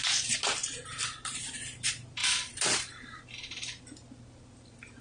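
Plastic packaging and small plastic parts being handled just after the package is opened: a run of crinkles and clicks over about three and a half seconds, the loudest near the end, then near quiet.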